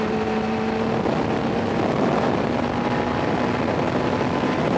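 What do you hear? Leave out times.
Suzuki GSR 600 inline-four engine running under way, heard from the rider's position.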